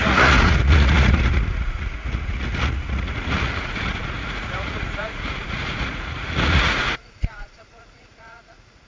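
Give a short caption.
Wind buffeting the microphone over the engine and road noise of a Honda SH300 single-cylinder scooter riding along, rising and falling with speed.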